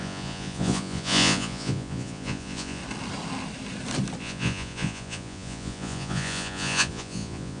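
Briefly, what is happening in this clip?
Hand-pushed wood-carving gouge cutting into a board along a drawn outline.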